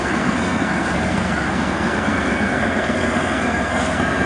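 Diesel engine of a John Deere 848L II grapple skidder running steadily as the machine drives past close by.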